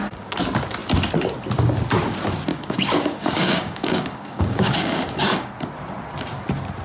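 Cat paws scampering, landing and pouncing on a hardwood floor during play with a wand toy: a run of irregular light taps and soft thumps that dies down near the end.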